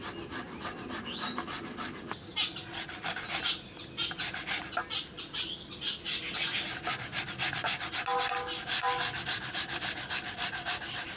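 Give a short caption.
Peeled apple rubbed back and forth on a flat stainless steel hand grater over a steel bowl: a continuous rasping of quick strokes, with brief metallic clinks now and then.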